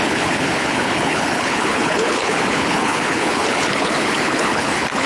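Shallow stream running steadily over rocks. A few light clicks come through as shells are rubbed and rinsed by hand in a clay bowl of water.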